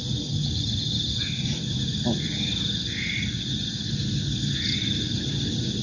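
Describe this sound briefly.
Crickets chirring steadily in one continuous high-pitched trill, with a couple of faint brief sounds underneath.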